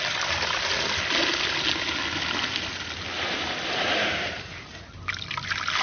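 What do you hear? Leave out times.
Dry, grainy red dirt poured from a bowl into a tub of water, a steady rush of grains splashing into the water. It comes in about four pours with short breaks between them.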